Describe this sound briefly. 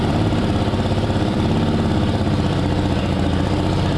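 1951 Harley-Davidson FL Panhead V-twin kick-started, catching at once and settling into a loud, steady idle. The idle rises and falls briefly a few times.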